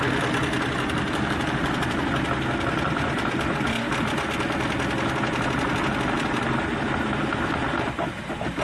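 RepRap Mendelmax 3D printer running steadily, its stepper motors buzzing and whining as the print head moves back and forth laying down the first layers of a print.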